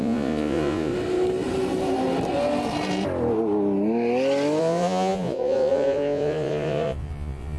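Sports-car engines revving and accelerating in a quick run of spliced cuts: the engine pitch climbs, drops and climbs again twice, then switches suddenly to a steady low rumble near the end.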